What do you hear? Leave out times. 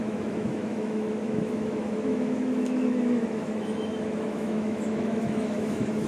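A steady machine hum with a continuous low drone, running evenly throughout.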